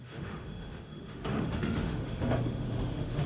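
Elevator doors and their door mechanism working as the doors slide open. The sound grows louder about a second in and settles into a steady low mechanical hum.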